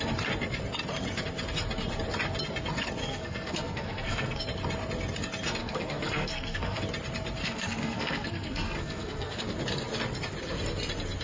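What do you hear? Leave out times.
Automatic L-bolt threading and bending machine running: a steady mechanical clatter with frequent sharp clacks from its rod feed and forming mechanisms.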